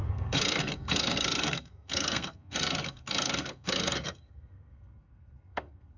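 Cordless impact wrench hammering on a strut top-mount nut, driving it down on a coilover. There is one long burst, then four short bursts about half a second apart.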